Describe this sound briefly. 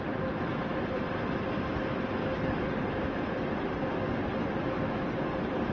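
Twin-section diesel locomotive engines running with a steady whine.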